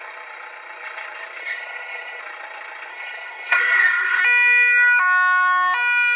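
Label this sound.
ambulance siren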